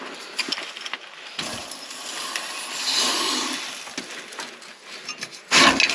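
Steel hand tools clinking and scraping against a truck's steering parts while a pitman arm puller works, then a loud metallic clank about five and a half seconds in as the puller and the cut, rust-seized pitman arm come down off the steering box shaft.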